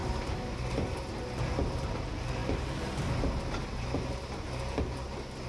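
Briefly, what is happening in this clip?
JCB backhoe loader's diesel engine running as its arm breaks down a brick house wall, with repeated knocks and clatter of masonry.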